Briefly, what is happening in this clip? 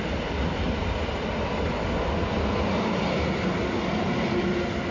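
SKM electric multiple-unit commuter trains.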